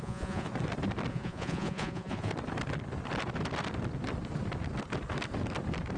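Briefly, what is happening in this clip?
Motorcycle engine running steadily at road speed.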